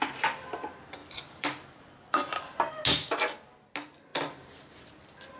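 A gas stove being lit under a metal pot: a handful of short, sharp clicks at irregular intervals, with light metallic knocks.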